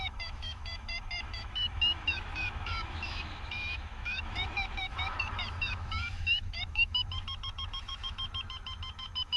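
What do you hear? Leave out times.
Paragliding variometer beeping rapidly, the pitch of its beeps swelling and sinking as the climb rate changes: the glider is climbing in lift. Steady wind rumble on the microphone underneath.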